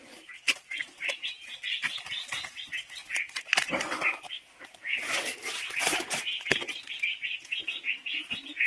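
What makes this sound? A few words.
bird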